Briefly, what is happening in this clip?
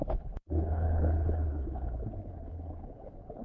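Muffled underwater sound of moving water picked up by a submerged camera.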